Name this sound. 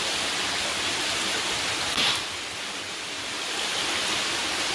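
exploding rock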